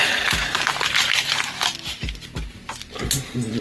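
Paper coin-roll wrapper crinkling as it is peeled off a stack of Australian 50-cent coins, followed by several light clicks of the cupronickel coins knocking against each other as the stack is handled.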